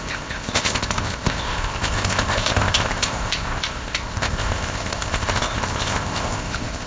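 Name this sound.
partridge wings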